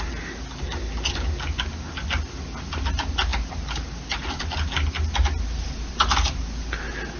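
Computer keyboard typing: irregular keystrokes as a filename is typed, over a faint low hum.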